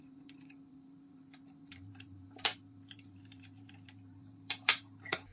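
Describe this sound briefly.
Small brass parts of an antique Eugène Farcot conical pendulum clock being unscrewed, lifted off and set down: scattered light metallic clicks and clinks.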